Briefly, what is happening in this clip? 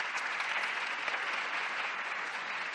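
Audience applause: a few scattered claps.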